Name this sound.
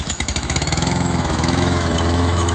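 lawn mower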